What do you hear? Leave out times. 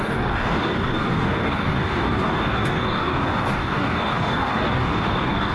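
Steady outdoor background noise like distant traffic.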